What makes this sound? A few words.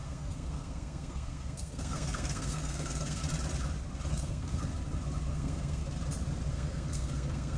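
diesel locomotive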